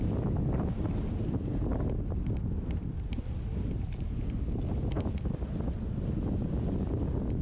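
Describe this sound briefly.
Wind rushing over the camera microphone on a hang glider in flight: a loud, steady, buffeting rumble.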